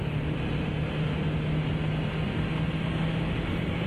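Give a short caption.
Motorcycle engine running on the move over a steady rushing noise, dropping in pitch a couple of times as it shifts gear.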